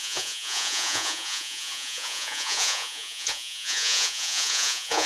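Clear plastic bag wrapped around a new printer crinkling and rustling in irregular spurts as hands grip and pull at it.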